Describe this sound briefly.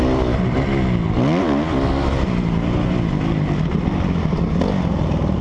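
Dirt bike engine revving hard, its pitch climbing and dropping again and again as the rider accelerates, shifts and backs off around the track.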